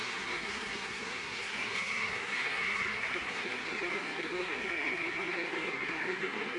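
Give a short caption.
Lionel GE Evolution Hybrid O-gauge model locomotive running with a train of tank cars: a steady hum of its onboard diesel engine sound mixed with wheels rolling on the track.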